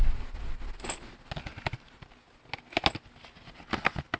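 Packaging handled by hand: a plastic bag crinkling and a cardboard box flap being opened, heard as scattered short rustles and clicks. A low rumble of handling noise fills the first second.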